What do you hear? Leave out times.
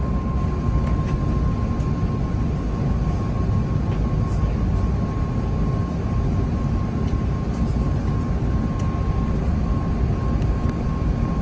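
Steady cabin noise inside a British Airways Airbus A380-841 with its Rolls-Royce Trent 900 engines running: a constant low rumble with a thin whine held at one pitch.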